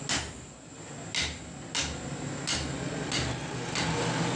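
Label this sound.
hammer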